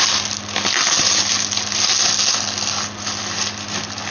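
A mailed subscription package being torn open by hand, its packaging crinkling. There are a few loud rips and rustles in the first two and a half seconds, then quieter handling.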